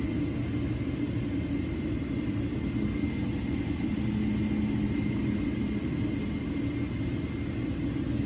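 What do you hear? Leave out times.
Steady low drone of a Boeing 777-300ER's GE90 turbofan engines at idle thrust while taxiing, heard inside the cabin, with a faint steady high whine on top.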